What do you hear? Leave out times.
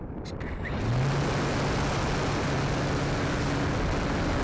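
Wind rushing over a camera on a Radian electric powered glider.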